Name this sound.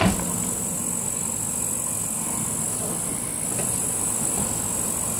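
knock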